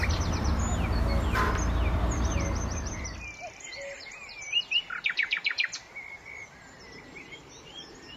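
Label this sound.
bird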